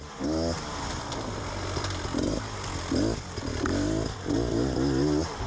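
Beta Xtrainer two-stroke dirt bike engine revving up and down, its pitch rising and falling repeatedly with the throttle as it is ridden.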